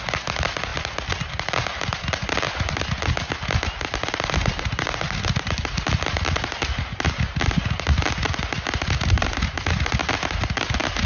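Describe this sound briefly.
Sunwing Super Gatlin Blaster consumer firework firing nonstop: a dense, rapid crackling and popping as a stream of sparks shoots up and bursts.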